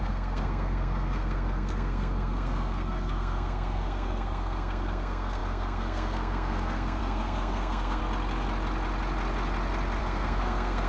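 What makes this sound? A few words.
truck engine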